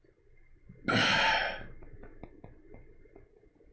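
A man's heavy sigh: one loud, breathy exhale about a second in that fades within a second, followed by a few faint ticks.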